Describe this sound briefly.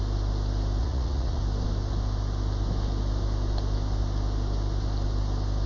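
Steady mains hum with an even hiss underneath, without change; no distinct tool or handling sounds stand out.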